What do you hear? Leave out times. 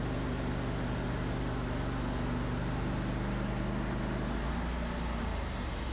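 Wood-Mizer LT15 Wide portable bandsaw mill running steadily, its engine under load as the band blade cuts lengthwise through an ash log.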